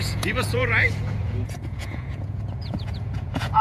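Men's voices calling out across an open cricket field, with a louder shout near the end as the ball is bowled. A steady low hum fades out partway through, and a few faint clicks fall in between.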